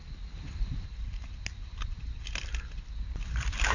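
Aluminium foil crinkling as it is pulled open from around a baked potato, in short rustling bursts that grow denser and louder toward the end.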